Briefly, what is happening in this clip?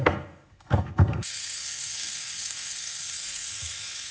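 Kitchen tap running onto blocks of ice in a sink, the water splashing off the ice, with a few sharp knocks before it starts.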